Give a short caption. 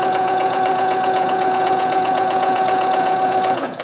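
Singer Ingenuity electric sewing machine running at speed and stitching through fabric.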